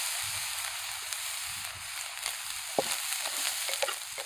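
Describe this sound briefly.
Fried rice sizzling in a hot pan while it is stirred, with frequent sharp knocks and scrapes of the utensil against the pan; the rice is being fried until dry.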